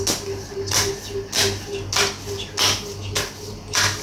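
A tarot deck being shuffled by hand, overhand, each pass giving a short sharp slap of cards in an even rhythm of a little less than two a second.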